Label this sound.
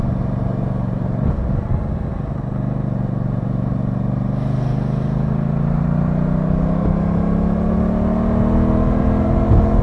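motorcycle engine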